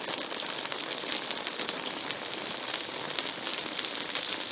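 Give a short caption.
Food frying in a wok over a wood fire.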